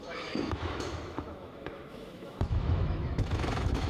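Loaded barbell with bumper plates dropped onto a lifting platform: a heavy thud about two and a half seconds in, then another as it bounces, with lighter sharp clanks of bars around it. Background voices run underneath.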